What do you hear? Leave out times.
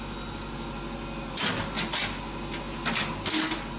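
JCB backhoe loader's diesel engine running steadily while its bucket digs into stony soil.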